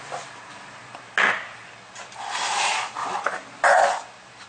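Handling noises from hands working off-camera: a single sharp knock about one and a half seconds in, a soft rustle around three seconds, and a short knock or scrape near four seconds.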